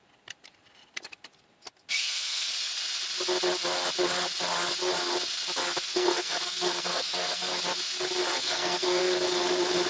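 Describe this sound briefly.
A few faint clicks and scrapes of a utility knife scoring a wooden blank along a steel ruler.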